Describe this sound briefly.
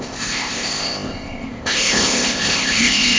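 Indian Railways WAP-7 electric locomotive rolling slowly past with a steady hum.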